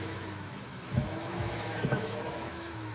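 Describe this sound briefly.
Corded electric drill running at full speed, boring a hole into a wooden board.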